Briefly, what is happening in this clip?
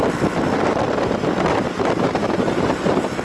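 Steady road and wind noise of a vehicle driving at speed, with wind buffeting the microphone.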